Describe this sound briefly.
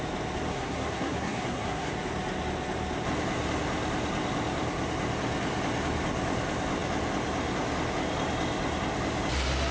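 Irish Rail 121 class diesel locomotive's engine running steadily.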